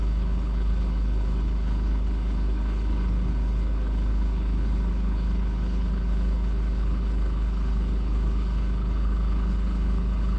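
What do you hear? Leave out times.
A small sailboat's motor running steadily under way, an even drone with a deep rumble that does not change in pitch.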